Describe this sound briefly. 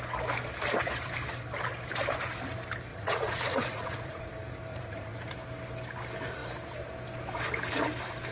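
Swimmer's arm strokes and kicks splashing in a swimming pool, with water lapping.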